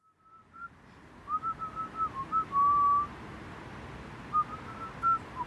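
A person whistling a tune: a string of clear notes with one longer held note, a pause of about a second midway, then more notes.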